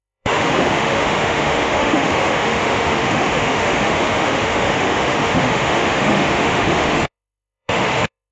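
Loud, steady rush of swollen brown floodwater pouring through a backyard stream channel. The sound cuts out abruptly to silence briefly near the start and twice near the end.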